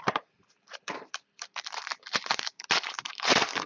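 Foil trading card pack crinkling and tearing as hands pull it from its box and rip it open: a quick run of sharp crackles, with the loudest, longest crinkle about three and a half seconds in.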